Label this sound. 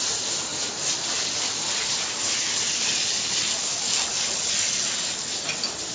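water hose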